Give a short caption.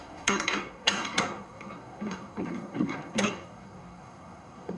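Metal clicks and rattles of a key turning in a Nova four-jaw scroll chuck, loosening the jaws to release a turned wooden bowl.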